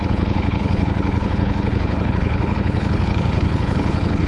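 Ducati Panigale V4 Speciale's V4 engine with an Akrapovic exhaust idling steadily, with a fast even pulse and no revving.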